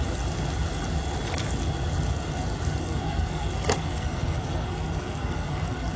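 Water at a rolling boil in a cast-iron pot as raw pork is blanched: a steady low bubbling rumble. Two faint clicks, about one and a half and three and a half seconds in, as the metal tongs touch the pot.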